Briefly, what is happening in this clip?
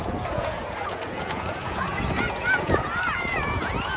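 Parade crowd's voices, overlapping calls and chatter, with the hooves of a carriage horse team clopping on the road as a horse-drawn coach passes.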